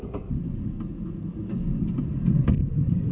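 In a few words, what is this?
train carriages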